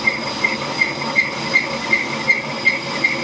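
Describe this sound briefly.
Lathe cutting inside a steel hydraulic cylinder barrel with a carbide-tipped boring bar.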